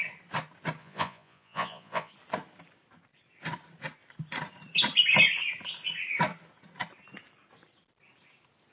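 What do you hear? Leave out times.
A metal bar striking and prying the soft, fibrous pith inside a hollow fishtail-palm trunk: rapid sharp cracks and crunching in bursts.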